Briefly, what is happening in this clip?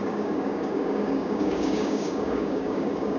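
Diesel train running steadily, heard from the driver's cab, with its engine giving a constant drone. The wheels squeal in short high-pitched bursts as it rounds curves.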